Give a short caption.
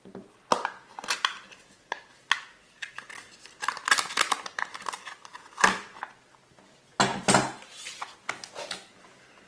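A plastic cream cheese tub handled and tapped on a wooden table.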